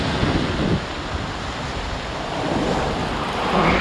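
Sea waves breaking and washing against the rocks below, with wind buffeting the microphone. The surf is louder in the first second, eases, then swells again near the end.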